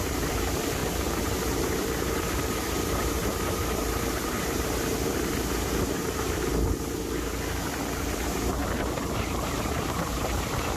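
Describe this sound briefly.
A 2005 Regal Commodore 2665 express cruiser running under way, its single 320 hp Volvo Penta engine holding a steady pitch, with wind buffeting the microphone.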